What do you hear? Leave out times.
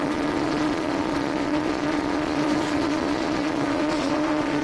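Electric propeller motor of an EasyStar RC plane in flight, heard from the onboard camera as a steady droning hum.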